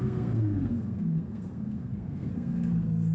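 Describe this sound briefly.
Engine of Abellio London bus 8322 heard from inside the moving bus.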